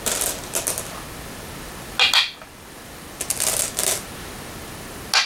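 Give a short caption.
Go stones placed one at a time on a wooden go board.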